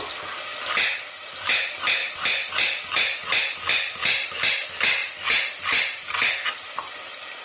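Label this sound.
knife chopping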